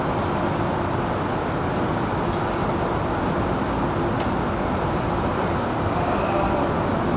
La Vila de Gràcia, Barcelona, Spain - Patio Sounds, water, distant traffic, kitchen
sound of a very small "Patio" / backyard